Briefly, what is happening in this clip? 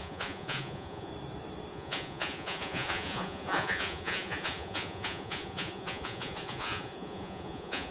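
Small neodymium magnet balls (Buckyballs) bouncing on a granite countertop and snapping together.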